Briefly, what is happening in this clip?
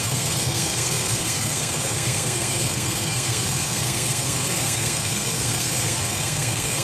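Gas torch flames burning with a steady, even hiss and low rumble while heating glass being sculpted on a rod.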